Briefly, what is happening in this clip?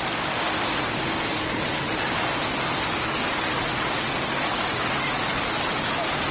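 Steady rush of wind and water from a boat moving across open sea.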